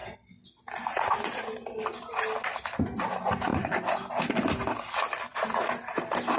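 Cardboard packaging being handled and opened by hand: a rapid run of rustling, scraping and tapping on the box, which starts after a brief pause about half a second in.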